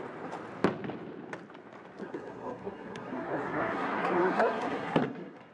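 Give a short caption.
Fireworks popping and crackling.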